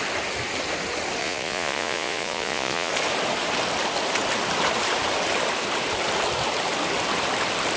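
Shallow, fast-flowing creek rushing steadily over a gravel and rock bed.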